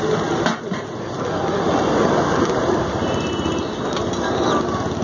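Diced potatoes frying in oil on a large flat iron griddle at a street food stall, with people talking in the background.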